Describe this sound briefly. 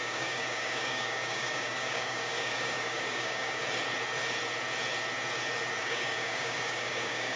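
Harbor Freight metal-cutting bandsaw running under load as its blade cuts through the stock in the vise. The electric motor and blade make a constant whir with a steady high whine.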